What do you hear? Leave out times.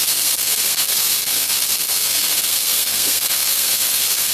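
Cubes of pork belly sizzling in a hot non-stick frying pan.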